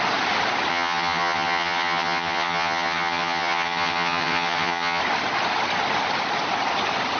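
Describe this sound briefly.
Heavy rain falling steadily on corrugated metal sheet roofing.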